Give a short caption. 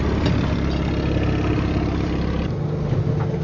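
20 hp outboard motor on an inflatable tender running steadily under load while towing a disabled sailboat.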